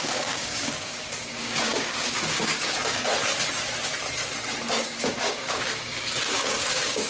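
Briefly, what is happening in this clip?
Upright bagless vacuum cleaner running over carpet, sucking up scattered small hard debris: a steady motor hiss with dense, irregular rattling clicks as the bits are pulled up into the canister.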